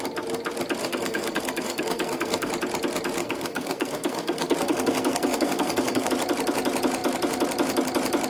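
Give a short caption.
Sewing machine fitted with a walking foot sewing a long basting stitch through three layers: quilt block, fusible batting and backing fabric.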